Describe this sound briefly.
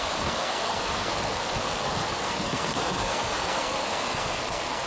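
Ocean surf: small waves breaking and washing through shallow water in a steady, even rush, with wind buffeting the microphone.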